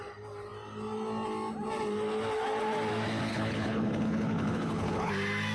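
BMW E30 engine held at high revs while the car spins donuts, its rear tyres squealing and skidding on the tar. The engine note is steady from about one and a half seconds in, with the tyre squeal rising and falling near the end.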